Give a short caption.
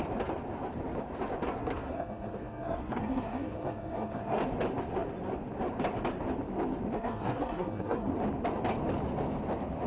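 A train running along the track, heard close by: a loud, steady rumble with frequent sharp clicks and clacks from the wheels on the rails.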